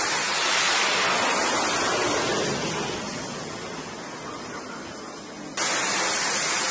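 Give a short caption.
Jet engines at full power during catapult launches from the carrier deck.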